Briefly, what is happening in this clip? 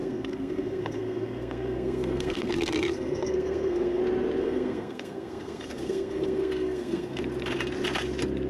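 A vehicle engine running while driving.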